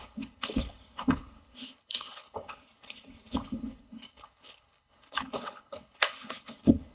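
Handling noise from a cotton drawstring bag holding a heat press: irregular rustling and scraping of the cloth with a few dull thumps as the bagged press is shifted on the table, the loudest near the start and about seven seconds in.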